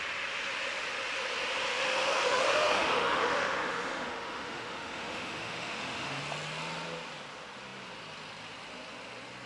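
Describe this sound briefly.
Passenger train rolling away along the track.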